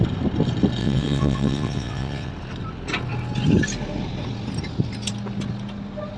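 A river vehicle ferry's engine running with a steady low hum. Several knocks and clanks from the landing ferry and its gate sound over it, the loudest about four seconds in and a sharp clack near the end.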